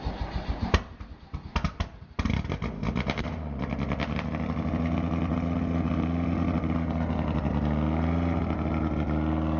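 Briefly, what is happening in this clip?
Lancia Delta HF Integrale rally car's turbocharged four-cylinder engine starting.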